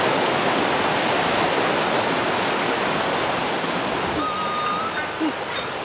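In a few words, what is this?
river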